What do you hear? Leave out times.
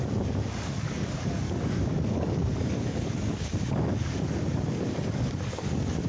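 Cyclone-force wind blowing hard and buffeting the microphone.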